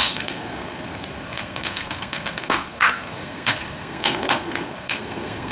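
Irregular sharp clicks and taps of fingernails and hard plastic as a cap is prised off the middle layer of an mf8 Square-1 puzzle.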